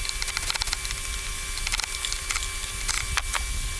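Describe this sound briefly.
Cordless jobsite fan running steadily, with scattered clicks and knocks from a cordless drill-driver working the trolling-motor mount's Phillips-head screws. The screws are spinning freely in place rather than backing out.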